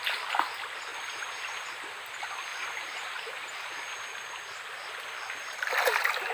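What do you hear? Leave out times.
Shallow stream water flowing with a steady rush.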